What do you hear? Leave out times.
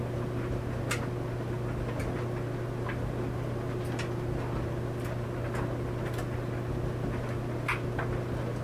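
Clothes dryer running with a steady low hum, its tumbling load making irregular light clicks and ticks.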